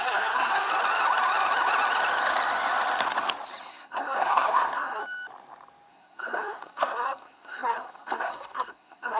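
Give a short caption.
WLtoys 10428 RC truck's electric motor and gears whining under drive, with the rush of the truck pushing through leaf litter and undergrowth, picked up by its onboard camera.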